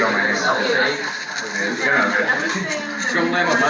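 People talking indistinctly, with no words made out.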